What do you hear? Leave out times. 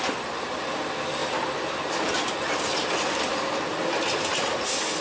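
CCC LET2 garbage truck with a Heil Rapid Rail automated side-loading arm working: engine running, with clattering and knocks as the arm grabs and dumps carts.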